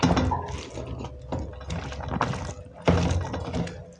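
Fingers mixing cooked rice with dal on a steel plate, giving several short wet bursts.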